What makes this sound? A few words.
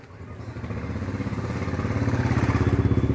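motorcycle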